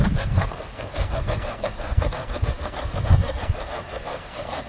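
Rapid scraping and rustling as a heavy bunch of green coconuts is worked loose from a low coconut palm, the stalk and fronds rubbing.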